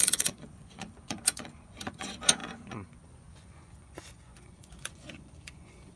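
Metal clicks and clinks of a 19 mm ratcheting wrench being worked on a coil spring compressor's bolt. There is a quick run of ratchet clicks at the start and a few sharper clicks over the next two seconds, then only sparse faint ticks.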